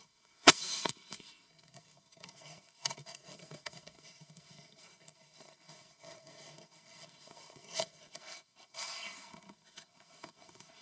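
Hands handling and unfolding a homemade paper model house close to the microphone: paper rustling and scraping, with a sharp knock under a second in and another about eight seconds in.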